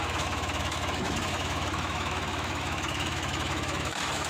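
Swaraj 855 tractor's three-cylinder diesel engine running at low speed with a steady, even beat while pulling a loaded straw trolley. Two sharp knocks cut in, one about a second in and one near the end.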